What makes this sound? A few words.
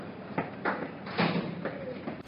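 thuds and laughter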